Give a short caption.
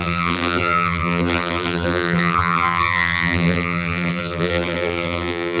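Fox-body Ford Mustang 5.0's V8 revving hard and repeatedly while it spins donuts.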